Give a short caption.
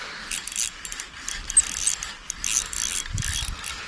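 Fishing reel ticking and whirring in irregular runs of clicks as a hooked fish is played and the line wound in.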